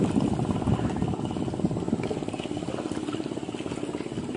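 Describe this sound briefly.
Spinning reel being cranked to wind in line.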